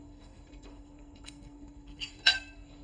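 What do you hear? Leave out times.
Metal spoon clinking against a ceramic dish while serving food, faint scattered clicks.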